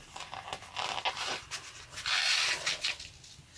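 Elastic cord drawn through a punched hole in a craft-foam cover and slid over the foam, a rubbing, scraping rasp with light handling clicks. The loudest stretch of rasping comes a little past halfway and lasts under a second.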